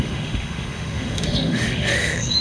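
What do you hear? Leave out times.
Outdoor ambience with a bird calling.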